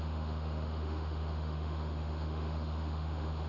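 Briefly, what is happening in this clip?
Cessna Aerobat's four-cylinder piston engine and propeller droning steadily in flight, heard inside the cabin.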